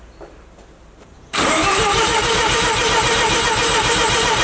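Mazda RX-7 FC's 13B rotary engine cranked over on the starter for a compression test, fuel and ignition disabled so it does not fire, starting abruptly about one and a half seconds in with a quick, even pulsing as each rotor face comes up on compression.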